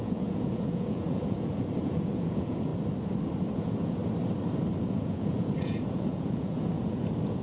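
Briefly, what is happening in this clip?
Steady airliner cabin noise on approach to landing: jet engines and rushing air heard from a window seat over the wing, with the flaps extended.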